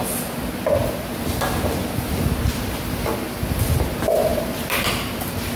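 A few light knocks and clatters of a plastic measuring cup and kitchen containers being handled while flour is measured into a bowl, with a sharper knock about four and a half seconds in.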